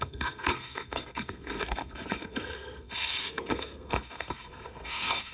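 Paper and thin cardboard packaging being handled: light taps, clicks and crinkles, with two longer rustling swishes about two and a half and four and a half seconds in as a folded paper insert is slid out and unfolded.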